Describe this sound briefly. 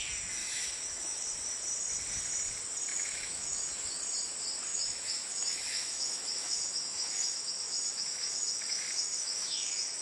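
Steady, high-pitched drone of tropical forest insects in two high tones.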